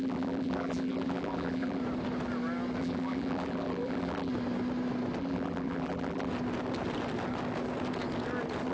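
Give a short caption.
Motorboat engine running steadily under way, a constant unchanging drone over the rush of water past the hull.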